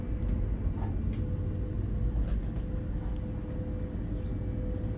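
Steady low rumble of a motor yacht's diesel engines under way, heard from inside the wheelhouse, with a faint steady whine running through it and a few light clicks.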